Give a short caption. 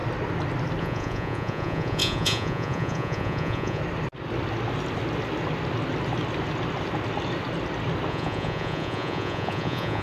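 Goat brain curry simmering in a clay pot: a steady hiss of bubbling with a few sharp pops or clicks now and then.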